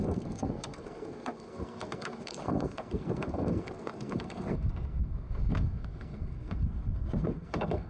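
Scattered clicks, knocks and rubbing as a car's rubber air intake hose and plastic intake duct are twisted and pulled loose from the engine by hand, with a few heavier thuds among lighter taps.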